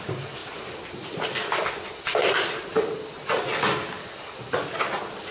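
Footsteps of several people climbing concrete stairs: uneven steps and scuffs of sneakers on gritty treads, starting about a second in, one step louder than the rest.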